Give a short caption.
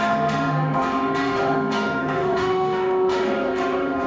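Repique of several church bells rung together by hand, the clappers of a large bell and smaller bells pulled by rope and struck in a fast, overlapping rhythm, the big bell's low tones ringing on underneath.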